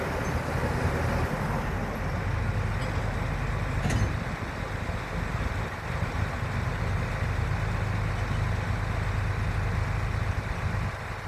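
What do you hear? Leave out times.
Caterpillar hydraulic excavator's diesel engine running steadily as the machine hoists a suspended concrete panel.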